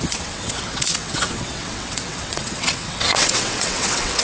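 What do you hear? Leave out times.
Sharp, scattered crackles of a wood-ember fire beneath a spit-roasted pig head.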